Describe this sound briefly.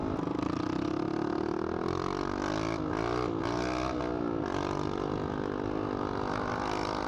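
Dirt bike running with no muffler, only the bare exhaust pipe, its engine revving up and down as it is ridden, with wind buffeting the helmet camera.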